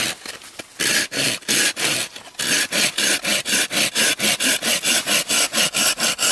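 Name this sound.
hand saw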